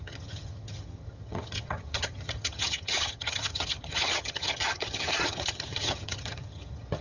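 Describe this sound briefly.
A pack of 1992 Donruss Triple Play baseball cards is torn open.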